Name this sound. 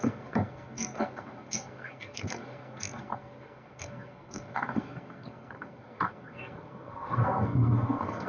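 tap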